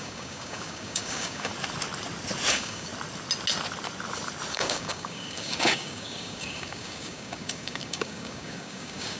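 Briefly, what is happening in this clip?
Small wood campfire crackling, with scattered sharp pops.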